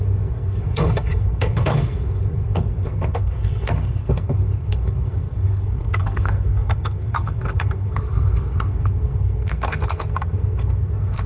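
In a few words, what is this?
plastic parts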